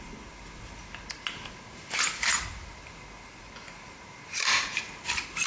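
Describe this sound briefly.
Sharp metallic clicks and clinks from a metal lightsaber hilt being handled and turned in the hands.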